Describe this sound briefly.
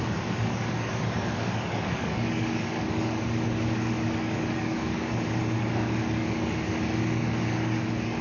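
Steady road traffic noise from a multi-lane highway, with a low, even hum running under it.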